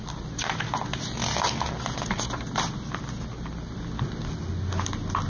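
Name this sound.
Lego bricks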